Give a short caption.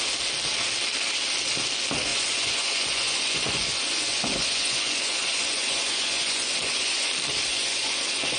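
Beef, onions and green bell peppers sizzling steadily as they fry in a pan, with a spatula stirring and scraping through them now and then.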